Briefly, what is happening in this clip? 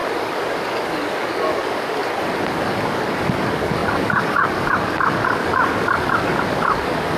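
Shallow river running over stones: a steady rushing.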